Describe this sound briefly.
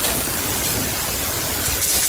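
Paintbrush bristles rubbed quickly back and forth on a paper towel to blot a freshly washed brush dry.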